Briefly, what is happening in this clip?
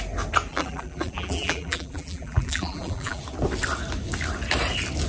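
Close-miked wet chewing and lip smacking of rice and spicy curry eaten by hand.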